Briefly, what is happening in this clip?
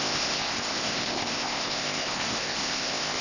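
Mountain stream running and splashing over rocks, a steady rush of water.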